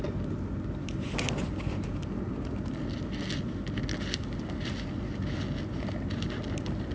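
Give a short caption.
Soil crackling and rustling in irregular small clicks and scrapes as a common rain frog digs itself into the substrate.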